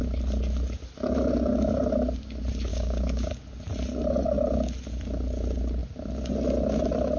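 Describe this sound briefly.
British Shorthair mother cat purring close up.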